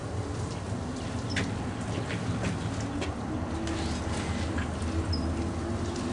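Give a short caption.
Water spraying from a garden hose onto succulent leaves and soil, a steady spray throughout, with a small bird chirping now and then.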